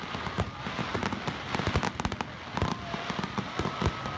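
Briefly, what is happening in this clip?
Fireworks display: aerial shells bursting in a dense, rapid barrage of bangs and crackles, many overlapping.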